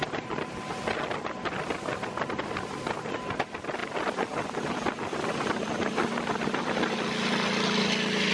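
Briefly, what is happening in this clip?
Motorboat running at speed: a steady engine drone under rushing wind on the microphone and the hiss of spray and wake.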